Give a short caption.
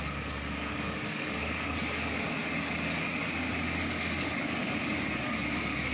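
Hino Ranger tractor unit's diesel engine running steadily as the truck manoeuvres slowly.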